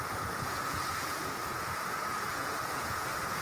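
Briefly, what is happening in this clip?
Water jets of a large multi-jet park fountain spraying and falling back into the basin: a steady rush of splashing water.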